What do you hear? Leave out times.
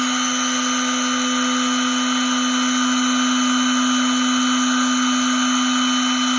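Makita orbital sander running as a mixer, shaking a plastic cup of viscous zinc oxide–PVP solution taped to its pad: a steady motor hum at constant pitch.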